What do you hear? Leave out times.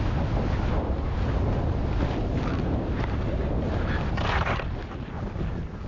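Wind buffeting the microphone of a first-person camera as the skier runs fast downhill, mixed with the hiss of Atomic skis cutting through powder snow.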